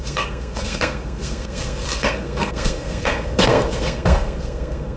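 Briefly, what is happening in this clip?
Footsteps in flip-flops on a hard floor.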